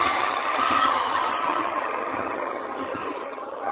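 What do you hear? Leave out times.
Basketball game sounds in a large hall: a ball bouncing on the hardwood court with sharp knocks throughout, over players' voices calling out.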